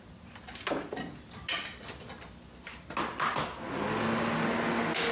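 A few knocks and clicks as a cordless Ryobi fan is handled, then about four seconds in the fan starts running with a steady hum.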